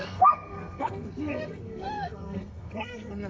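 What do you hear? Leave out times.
A dog yipping and whining over and over in short high calls.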